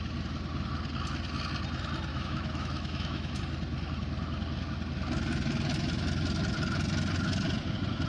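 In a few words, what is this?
diesel locomotive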